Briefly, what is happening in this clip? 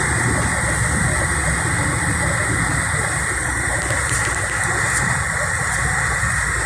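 Steady engine and road noise heard inside a moving car's cabin.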